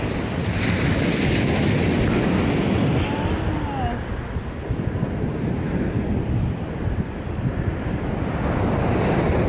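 Atlantic Ocean surf breaking and washing on a sandy beach, a steady rushing wash that swells and eases, with wind buffeting the microphone.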